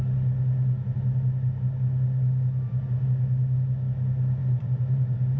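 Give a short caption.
Boat engine idling with a steady, loud low hum.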